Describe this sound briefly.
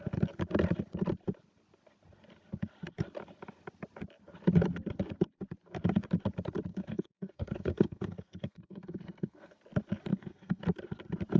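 Typing on a computer keyboard: quick key clicks in runs, broken by short pauses.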